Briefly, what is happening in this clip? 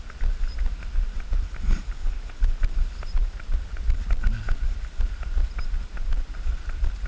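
Wind buffeting the microphone of a running runner's body-worn camera, a low rumble that swells and dips, with the small knocks and jolts of the runner's strides.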